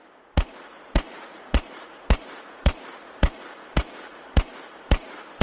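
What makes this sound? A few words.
pistol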